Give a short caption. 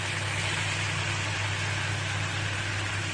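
Masala-coated raw banana, papaya and potato pieces sizzling steadily in the pan over a steady low hum.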